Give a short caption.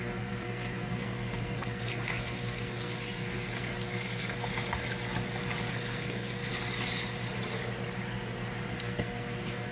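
Fresh water pouring steadily into a plastic tub of water, churning its surface, over a steady low hum.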